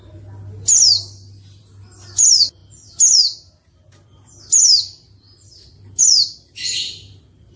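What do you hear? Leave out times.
Female white-eye (pleci) calling.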